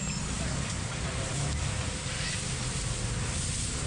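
Busy market background: a steady low rumble with indistinct voices, and no single event standing out.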